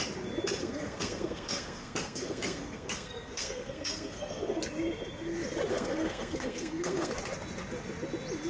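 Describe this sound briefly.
Domestic pigeons cooing over and over in wavering low calls, with many sharp clicks scattered throughout.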